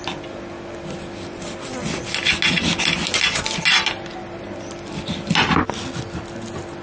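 Kitchen knife sawing and scraping through raw chicken on a glass cutting board: a quick run of rasping strokes for about two seconds, then a sharp knock or two of the blade against the board.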